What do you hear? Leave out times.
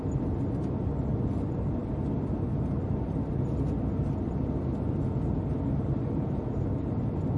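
Airliner cabin noise in flight: a steady low drone that holds an even level throughout.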